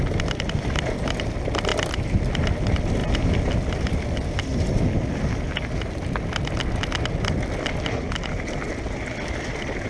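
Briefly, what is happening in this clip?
Mountain bike descending a loose dirt and stone trail: wind rumbling on the microphone and tyres crunching over gravel, with frequent sharp rattles as the bike jolts over bumps.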